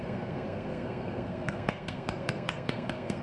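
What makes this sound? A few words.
spice jar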